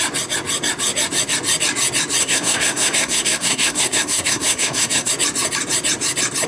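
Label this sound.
metal file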